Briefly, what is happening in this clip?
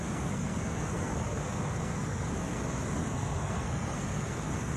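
Freefall wind rushing over a skydiver's helmet-camera microphone.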